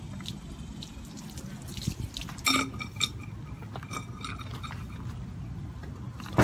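A rubber toilet plunger stuck to a car's dented body panel is yanked off with one loud pop near the end, in the hot-water-and-plunger trick for pulling out a dent. Before it, about two and a half seconds in, comes a single metallic clink.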